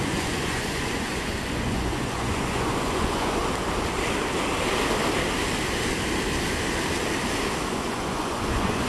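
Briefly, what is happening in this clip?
Ocean surf breaking and washing up on a sandy beach: a continuous rushing wash that swells and eases as waves come in, with wind buffeting the microphone.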